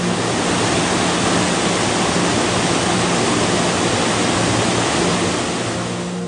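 Rushing white water of a fast river pouring over rocks, a loud steady wash of noise that comes in suddenly and fades out near the end.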